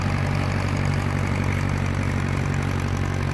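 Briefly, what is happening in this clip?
Ford farm tractor's engine running steadily under way on the road, heard from the seat.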